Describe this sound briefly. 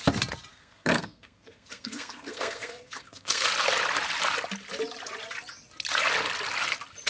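Water pouring and splashing in several bursts as fish are rinsed in a plastic colander and bowl. Later on this gives way to a knife chopping on a wooden cutting board in quick, regular strokes.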